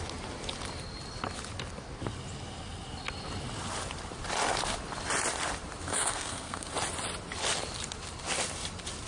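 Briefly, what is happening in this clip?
A person's footsteps, walking in uneven runs with short pauses between.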